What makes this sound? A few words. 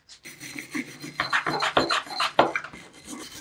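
wire brush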